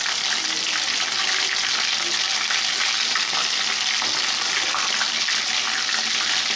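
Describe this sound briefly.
Batter-dipped potato samosa pinwheels deep-frying in hot oil in an aluminium wok: a steady sizzle with small crackles, while a slotted metal spatula stirs and turns them in the oil.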